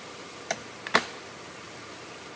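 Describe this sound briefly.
Short metallic knocks and clinks as a badly rusted fuel sending unit is handled with pliers and a screwdriver.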